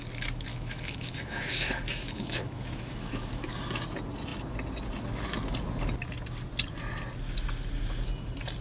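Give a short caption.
A person chewing a mouthful of pizza with a crunchy crust, with soft crunches and wet mouth sounds coming in irregular small clusters.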